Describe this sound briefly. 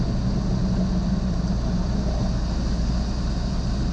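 Super Petrel LS amphibian's pusher engine and propeller running steadily as the aircraft taxis on the water, with the rush of hull spray. A thin high whine over it slowly fades.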